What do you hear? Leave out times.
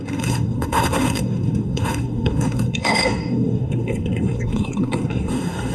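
Kitchen handling sounds: a few soft knocks.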